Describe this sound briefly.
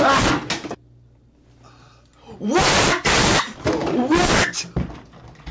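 A man yelling and screaming without words in three loud, raw bursts, letting out rage. Between the bursts there are a few short knocks and thuds in a small room.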